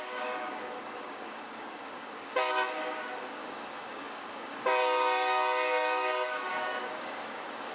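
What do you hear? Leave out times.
Loram rail grinder train's air horn sounding three blasts, long, short, long, over the steady rumble and hiss of the train working along the rail.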